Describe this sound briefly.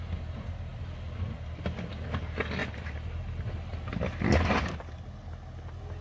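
Range Rover Sport engine running low and steady as the SUV crawls over loose rock, with tyres crunching and stones clicking and scraping underneath.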